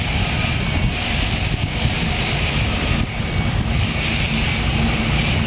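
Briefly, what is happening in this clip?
Isuzu Forward truck's 6HQ1 six-cylinder diesel engine idling steadily.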